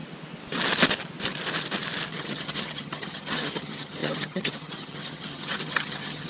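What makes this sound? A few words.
tarp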